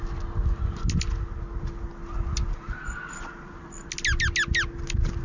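Dark-eyed juncos at a seed feeder: soft taps and scuffles of birds pecking seed and landing, a few high thin call notes, and, a little past the middle, a quick run of about six sharp falling notes.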